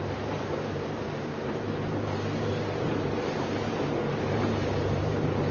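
A boat's engine runs with a steady low drone under wind buffeting the microphone and the rush of water along the hull. It grows a little louder near the end.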